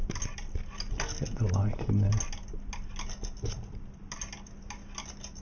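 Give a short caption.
Irregular light metallic clicks from a homemade Hipp-toggle electric pendulum movement: the toggle and the springy sheet-metal armature being pulled down onto the electromagnet coil.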